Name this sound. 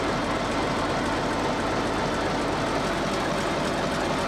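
diesel locomotive engine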